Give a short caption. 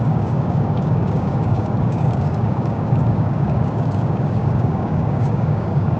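Steady cabin noise of an Airbus A330-300 climbing after take-off: the engines and the rush of air, heard from inside the passenger cabin, an even low drone.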